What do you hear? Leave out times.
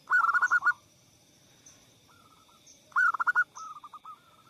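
Zebra doves (perkutut) cooing.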